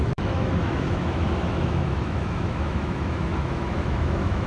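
Steady low rumble of background vehicle and traffic noise, with a brief dropout about a third of a second in.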